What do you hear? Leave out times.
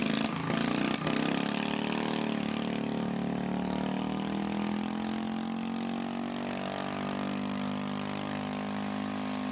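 Modified garden tractor engine running hard under load as it drags a weight-transfer pulling sled, a loud steady engine note whose pitch slowly sags and recovers over the pull.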